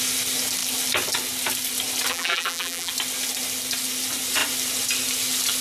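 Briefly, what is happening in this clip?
Pork belly and vegetables sizzling in oil in a frying pan over high heat, a steady hiss, with scattered clicks of plates and utensils.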